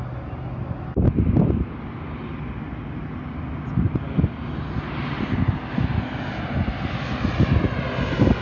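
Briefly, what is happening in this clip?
De Havilland Canada Dash 8-400 (Q400) turboprop on low approach.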